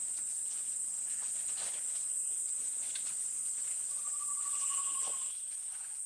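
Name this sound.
insects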